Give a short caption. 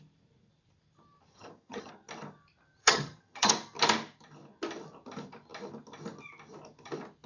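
Irregular run of plastic clicks and knocks from hands handling a CNY portable computer embroidery machine, which is not running because it is dead.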